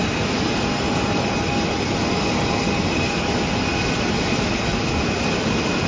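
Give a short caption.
Four Rolls-Royce Trent 900 turbofans of an Airbus A380-800 at high power on the takeoff roll: a steady jet engine noise with several fixed whining tones over it, neither rising nor falling.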